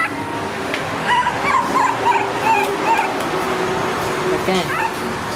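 A baby monkey giving a string of short, high, wavering cries, about ten of them, each bending up and down in pitch.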